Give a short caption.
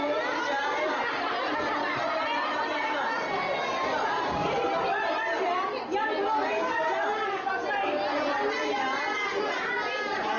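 Many children's voices chattering at once, overlapping without pause.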